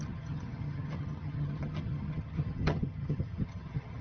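Thumps and knocks of a man handling a car tyre, over outdoor noise, with the sharpest knock about three seconds in.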